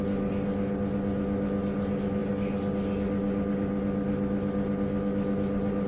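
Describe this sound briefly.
Steady electric motor hum, like a running household appliance, holding one even pitch with several overtones.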